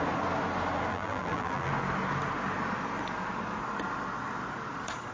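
Street traffic: a vehicle's steady rushing noise with a low engine hum, slowly fading away. A few sharp taps, the loudest about five seconds in.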